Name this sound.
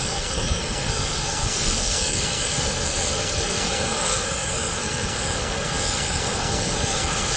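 jet aircraft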